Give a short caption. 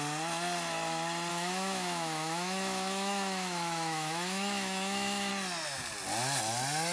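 Kawashima two-stroke chainsaw running at high revs while cutting into the base of a tree stump, its pitch wavering up and down as the chain bites into the wood.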